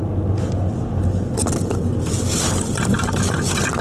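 Foam packing peanuts being dug through in a cardboard box: a dry crackling rustle that starts about one and a half seconds in, with a few sharp clicks.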